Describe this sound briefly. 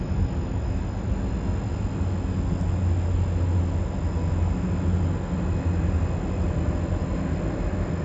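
Steady low rumble of a running vehicle.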